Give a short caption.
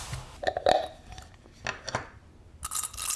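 Sheets of watercolour paper handled on a wooden desk, sliding and rustling, with taps and scrapes and small metal bulldog clips clinking.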